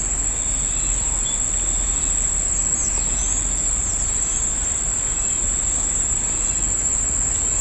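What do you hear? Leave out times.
Steady high-pitched drone of insects.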